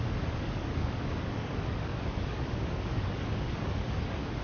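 Steady rushing noise with a fluctuating low rumble and no distinct events.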